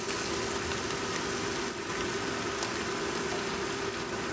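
Napa cabbage sizzling in a hot wok, freshly added to the stir-fried garlic and dried shrimp: a steady frying hiss over a low steady hum.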